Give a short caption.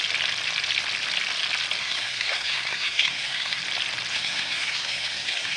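Whole yellowtail scad (salay-salay) frying in hot oil in a wok: a steady, dense sizzle with a constant fine crackle of bubbling oil.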